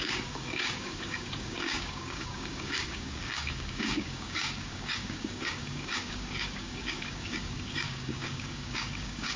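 A person chewing a mouthful of raw Richmond Green Apple cucumber, with faint crisp crunches at a steady rate of about two a second.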